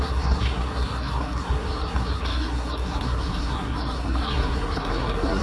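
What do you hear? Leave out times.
Small birds chirping over a low outdoor rumble.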